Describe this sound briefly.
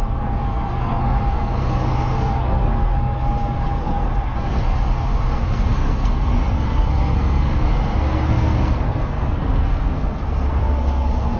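Volvo B9R coach's engine and drivetrain running under way, heard from inside the cabin.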